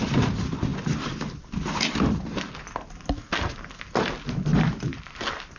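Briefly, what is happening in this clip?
Shoes knocking and scuffing as they are pulled out and tossed about in cardboard boxes: a string of irregular thuds over a low rustling.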